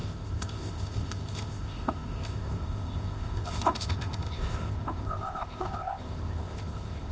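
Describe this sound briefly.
Hens clucking softly: short low notes in small clusters, repeated again and again, over a steady low rumble.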